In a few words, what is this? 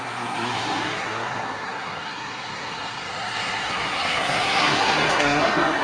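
jet airliner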